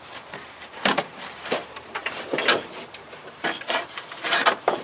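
Heater box on an '82 Chevy pickup being wrenched and wiggled loose from the firewall: irregular knocks and scrapes of the box shifting against the sheet metal, about a dozen sharp strokes.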